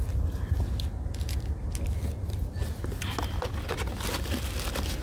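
Wood bonfire crackling, with scattered pops that come thicker in the second half and one sharp snap about three and a half seconds in, over a steady low rumble.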